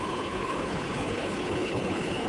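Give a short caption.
Metro Trains Melbourne X'Trapolis 100 electric suburban train pulling out of the station. Its traction motors whine upward in pitch as it gathers speed, over steady wheel-on-rail rumble as the carriages roll past.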